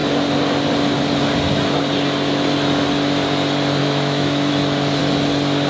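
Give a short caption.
Pressure washer running: a steady motor hum under the hiss of the water jet rinsing shampoo off a car's bodywork.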